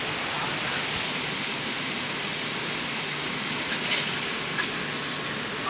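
A steady, even hiss throughout, with a few faint knocks in the second half.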